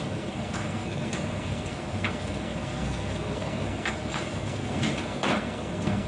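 Metal scraper knocking and scraping on a hinged wire grill basket of grilled fish, with scattered clicks that come faster toward the end. A sharp metal clank about five seconds in as the basket is swung open, and a louder clatter near the end, over a steady background hum.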